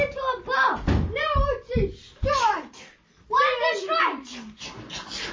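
Children's high-pitched voices yelling and making wordless exclamations in play, with a few low thumps about a half to two seconds in.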